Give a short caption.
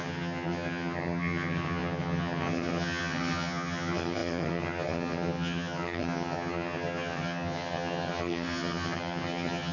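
Motocross bikes of the 500 cc class racing, their engines revving hard. The pitch rises and falls again and again as the riders open and close the throttle through jumps and corners, with several engines overlapping.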